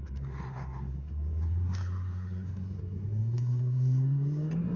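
Supercharged 6.2-litre Hemi V8 of a Dodge Charger Hellcat Redeye with an aftermarket cold air intake, heard from inside the cabin. It runs steady at low revs, then revs up about three seconds in, its pitch rising and growing louder.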